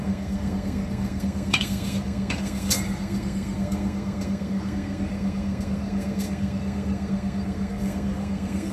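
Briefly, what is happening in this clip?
A steady low hum.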